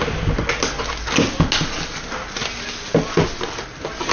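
A shrink-wrapped cardboard trading-card box being handled and turned over on a tabletop: about six light knocks and taps, spaced irregularly.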